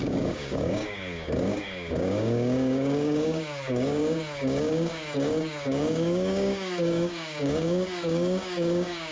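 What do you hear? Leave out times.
Suzuki RM65's 65 cc two-stroke single-cylinder engine running and being revved again and again, each blip of the throttle rising and falling in pitch.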